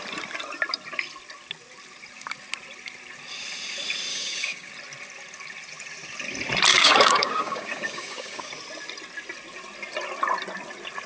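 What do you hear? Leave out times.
Scuba diver breathing underwater through a regulator.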